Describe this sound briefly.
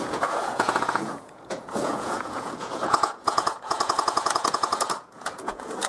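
Airsoft rifles firing rapid full-auto bursts, a fast run of evenly spaced clicks.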